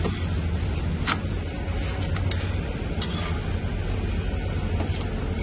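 Paratha cooking on an iron griddle over a wood-fired clay stove: a steady low rumble with a few faint clicks and ticks.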